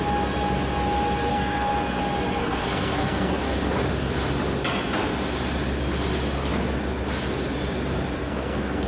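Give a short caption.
Steady machinery hum of a workshop.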